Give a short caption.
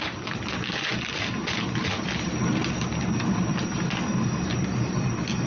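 Gas stove burner running under a wide aluminium pot of water: a steady low rumble with irregular sharp crackles and ticks from the heating, wet-sided pot.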